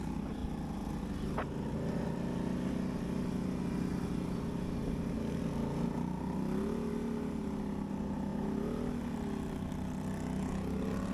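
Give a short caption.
ATV (quad bike) engines running.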